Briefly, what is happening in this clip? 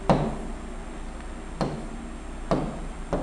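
Five or six sharp taps or knocks at irregular intervals, over a faint steady low hum.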